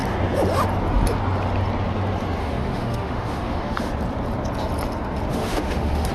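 Metal wire shopping cart pushed over asphalt: a steady rolling rumble from the wheels and the basket rattling, with a few light clicks.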